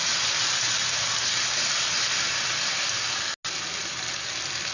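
Ground chili and shallot spice paste sizzling in hot oil in an aluminium wok as it goes in from a blender jar: a steady frying hiss. The sound drops out for an instant about three and a half seconds in.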